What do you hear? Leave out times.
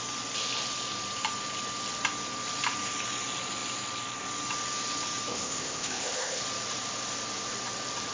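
Venison loin searing in hot olive oil in a skillet: a steady sizzle.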